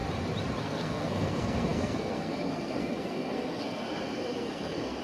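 Steady rushing noise of surf breaking on a sandy beach, mixed with wind on the microphone, with a few faint bird chirps.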